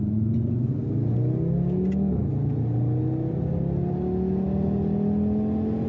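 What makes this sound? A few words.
car engine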